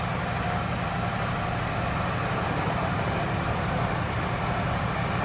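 Steady low rumble of a vehicle engine running, even in level throughout.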